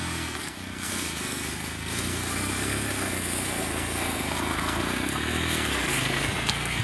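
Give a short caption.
Dual-sport motorcycle riding slowly over a loose gravel track, its engine revs rising and falling as the rider works the throttle, with stones crunching under the tyres.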